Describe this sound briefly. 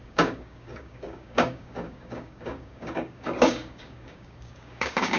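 Screwdriver backing a screw out of the plastic back panel of an LCD TV: a series of sharp, irregularly spaced clicks as the driver is turned and regripped.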